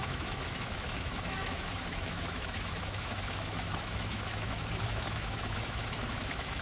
Musée Albert-Kahn, Rue du Port, Boulogne-Billancourt, France - Albert Kahn's Garden 3
recorded w/ Zoom H4n